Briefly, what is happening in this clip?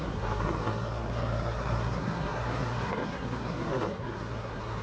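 John Deere 310SE backhoe loader's turbocharged four-cylinder diesel engine running, its note rising and falling as the loader and backhoe hydraulics are worked.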